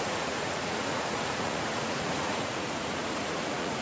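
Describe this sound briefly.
River water pouring over a low dam spillway into whitewater below: a loud, steady rushing roar.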